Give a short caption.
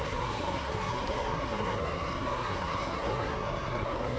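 Zip-line trolley pulleys rolling along the steel cable: a steady whine over wind rushing across the microphone.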